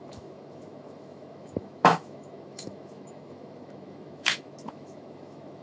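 Chapati dough being rolled out with a rolling pin on a stone rolling board. Half a dozen sharp clacks from the pin and board knocking together, the loudest about two seconds in, over a faint steady hum.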